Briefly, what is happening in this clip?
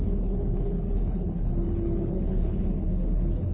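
A 1998 New Flyer C40LF transit bus heard from on board while driving.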